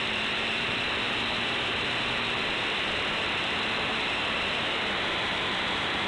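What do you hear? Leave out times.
Radio-controlled model airplane's motor and propeller heard from on board in flight, a loud steady rush of wind and motor noise.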